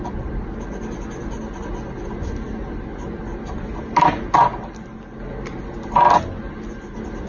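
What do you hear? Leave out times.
Felt-tip markers scratching faintly on paper as a drawing is coloured in, with a few sharp clicks and knocks scattered through.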